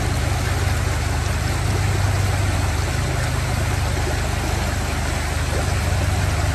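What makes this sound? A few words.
machine hum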